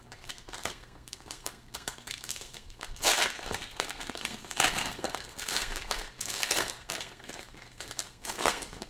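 Foil wrapper of a trading card pack crinkling and tearing as it is ripped open by hand, in irregular bursts that are loudest through the middle.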